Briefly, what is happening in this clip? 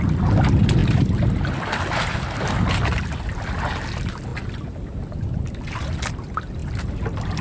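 Wind on the microphone and water washing against a wooden outrigger boat's hull.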